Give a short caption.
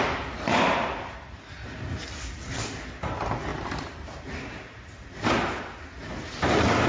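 Floor slats for a pig farrowing crate being knocked and set down onto their support beams: several sharp clacks and thuds of hard plastic and the black grid slat meeting the beams, with lighter shuffling and scraping between them.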